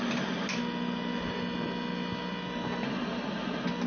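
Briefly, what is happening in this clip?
Steady low electrical buzz from the speaker of a 1983 RCA ColorTrak TV showing test patterns from a pattern generator. The buzz changes tone a few times as the patterns are switched, and the generator's switches click now and then.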